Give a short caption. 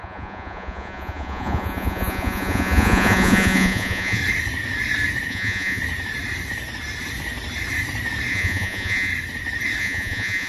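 SBB electric passenger train passing close by, its wheels rolling over the rails and growing louder as it draws near.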